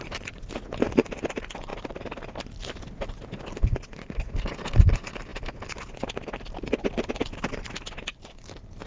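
Close-miked ASMR eating sounds: chewing with wet mouth clicks, smacks and crunches in quick succession, and a dull thump about five seconds in.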